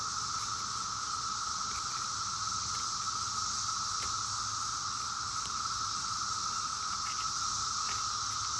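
Cicadas buzzing in a steady, unbroken chorus, with a few faint scrapes of a serrated peeler cutting rind from a lemon.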